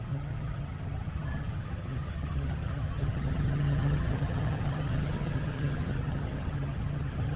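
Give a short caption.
Busy street ambience: motor scooters and cars running past with a low rumble, under the chatter of people around market stalls.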